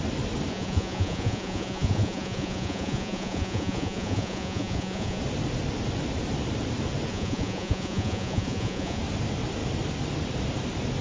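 Waterfall in the forest, its water rushing steadily and loudly without a break.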